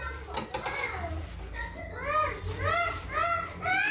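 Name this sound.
child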